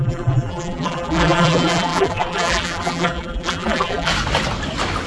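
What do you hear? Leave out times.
Water splashing and trickling on wet ground, with scattered clicks and knocks.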